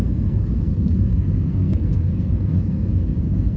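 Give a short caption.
Steady low rumble of engine and airflow noise inside the cabin of an Airbus A321 jet in flight, heard from a window seat beside the wing during the descent toward landing.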